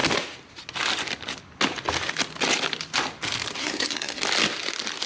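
Paper instruction sheet and plastic bags from a hydraulic cylinder seal kit crinkling as they are handled, with irregular crackles throughout.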